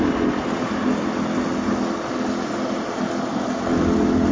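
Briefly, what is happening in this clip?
Small outboard motor running steadily as it pushes a small boat along at a slow cruise, with water rushing past the hull.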